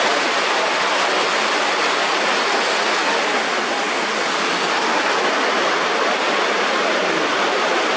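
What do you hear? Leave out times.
Mountain river rushing over rocks.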